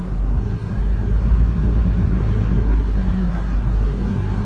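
Low, steady motor-vehicle rumble, heard from inside a car, growing louder about half a second in and then holding.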